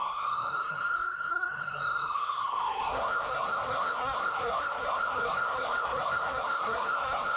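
Loud emergency-vehicle-style siren. It makes one slow rising and falling wail, then about two and a half seconds in switches to a fast yelp, sweeping up and down about two and a half times a second.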